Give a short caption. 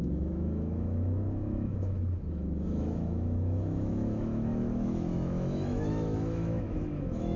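Supercharged Ford Mustang engine heard from inside the cabin, accelerating through the gears with a manual short-throw shifter. Its pitch climbs in each gear and drops back at each shift.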